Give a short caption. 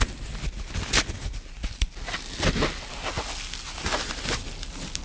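Close-miked ASMR trigger sounds: something small is torn and crinkled between the fingers right at the microphone, giving a dense run of fine crackles and sharp clicks.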